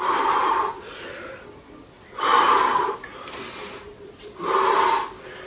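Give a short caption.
A man breathing hard in time with kettlebell deadlift reps.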